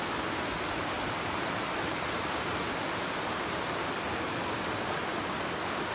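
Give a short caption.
Swollen river water rushing over rocks, a steady loud rush.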